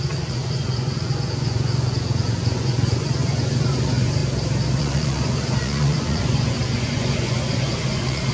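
Steady outdoor background with a low engine-like hum and a fast-pulsing high buzz over it.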